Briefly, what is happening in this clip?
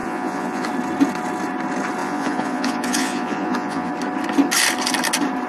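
Steady electrical hum, with a few brief knocks and rustles from paper and pencils being handled on a wooden table.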